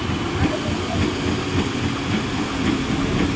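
British Rail Class 313 electric multiple unit pulling away, a steady motor hum over the low rumble of its wheels on the track.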